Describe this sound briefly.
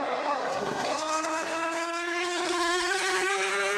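Several racing car engines at high revs, one after another, passing on a circuit. Their pitch rises through the gears and drops back on shifts and downshifts.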